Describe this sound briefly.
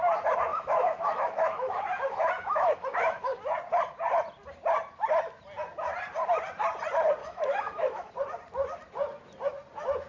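Dogs barking and yipping in many rapid, overlapping calls.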